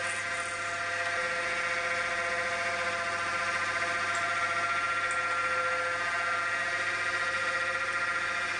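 Manual lathe running at a steady speed with a steady whine from its drive, while a 4.3 mm tapping drill is fed into a spinning aluminium bar.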